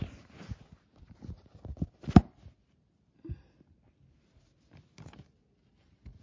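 Handling noises close to the microphone: a scatter of rustles, taps and knocks, the loudest a sharp knock about two and a half seconds in, then softer, sparser rustles.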